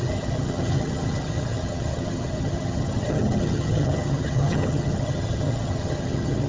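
Moving bus: a steady low rumble of engine and road noise that swells twice around the middle, with a sharp knock near the end.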